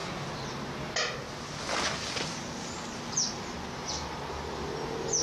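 Outdoor garden ambience: a steady hiss with a few short high chirps, and two brief rustling knocks about a half and one and a half seconds in as a man shifts his seat on the grass.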